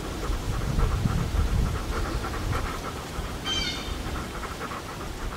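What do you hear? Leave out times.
A dog panting, faint and rhythmic.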